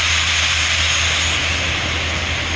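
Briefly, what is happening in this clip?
A large flock of European starlings passing overhead.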